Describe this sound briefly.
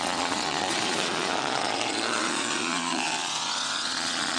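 Supermoto race motorcycles' engines revving on track, the pitch rising and falling several times as the bikes accelerate, shift and pass.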